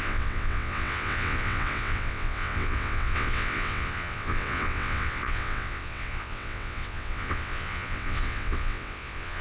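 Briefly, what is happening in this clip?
Mountain bike rolling fast down rough dirt singletrack, heard from a camera on the rider: a steady buffeting rumble of wind on the microphone, a continuous hiss of tyres on dirt, and scattered clicks and rattles from the bike over the bumps.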